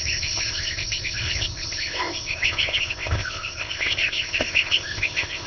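A steady high-pitched insect drone with many quick bird chirps over it; the chirping gets busier about two seconds in.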